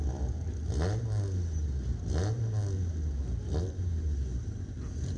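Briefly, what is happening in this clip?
Several folkrace cars racing around the track, their engines repeatedly revving up and dropping back as they accelerate and change gear, several engine notes overlapping.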